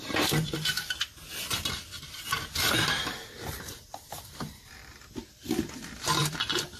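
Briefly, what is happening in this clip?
Metal turbocharger being worked down onto its pedestal on a 7.3 Power Stroke diesel.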